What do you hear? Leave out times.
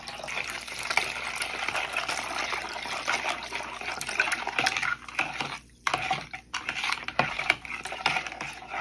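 Water running from a tap, with splashing.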